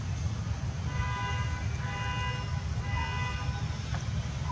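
A vehicle horn sounding three toots, one after another, over a steady low rumble.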